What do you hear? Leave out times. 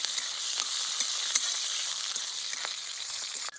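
Garlic cloves, dried and green chillies and nigella seeds sizzling steadily in hot oil in a metal kadai, with a metal spatula scraping and clicking against the pan as they are stirred.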